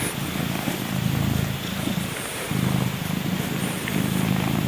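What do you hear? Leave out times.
Domestic cat purring faintly and steadily while being stroked, in long stretches that break briefly with each breath.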